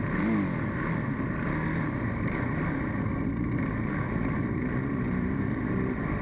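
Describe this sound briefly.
Motor vehicle engine running steadily, its pitch wavering up and down a little now and then.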